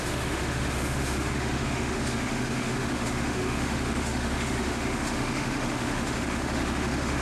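An engine running steadily at a constant speed: an even, low droning hum with no revving.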